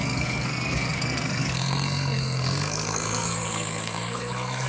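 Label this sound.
diesel engine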